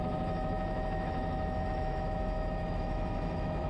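Bell 206 JetRanger helicopter heard from inside its cockpit: the Allison 250 turboshaft's steady whine over a loud, even low rumble of rotor and airflow. The main whine tone lifts slightly in pitch right at the start, then holds.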